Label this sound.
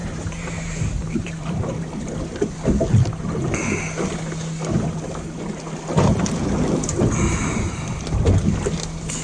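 boat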